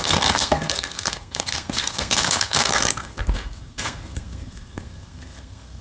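Foil wrapper of a Yu-Gi-Oh! booster pack crinkling as it is torn open and the cards are slid out. The crinkling lasts about three seconds, then dies down to quiet handling of the cards.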